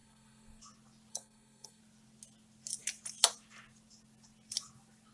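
Scattered clicks and light taps from fingers handling and turning a plastic cam sensor wired to test leads, the loudest about three and a half seconds in, over a faint steady low hum.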